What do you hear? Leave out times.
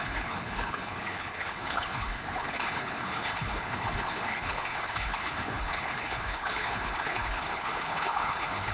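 Heavy rain pouring down in a storm, a loud, steady hiss.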